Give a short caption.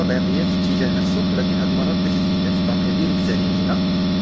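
Steady electric hum of a simulated motor running in a circuit-simulation program.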